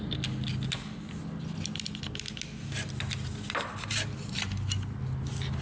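Irregular clicks and light rattles of plastic and metal parts being handled on a partly disassembled Milwaukee M18 impact driver, over a steady low hum.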